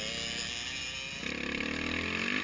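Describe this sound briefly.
Dirt bike engine revving up and down as it is ridden around a motocross track, its pitch rising and falling with the throttle and gear changes, heard from the rider's own bike.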